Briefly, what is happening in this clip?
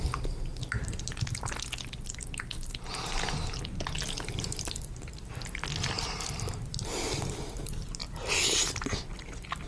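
Close-miked chewing and slurping of fettuccine noodles in a creamy sauce: wet mouth smacks and clicks throughout.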